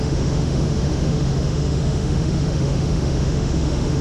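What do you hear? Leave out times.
Helicopter in flight, its engine and rotor making a steady, unbroken drone heard from inside the cabin.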